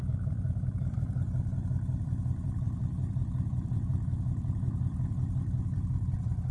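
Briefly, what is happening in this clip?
Ford Mustang GT California Special's 5.0-litre Coyote V8 idling steadily through a catback exhaust with an X-pipe and no catalytic converters, a low, even exhaust note from the twin tailpipes.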